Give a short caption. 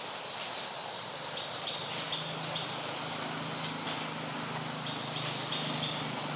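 Steady high-pitched insect chorus in the trees, with short chirps that repeat in small groups.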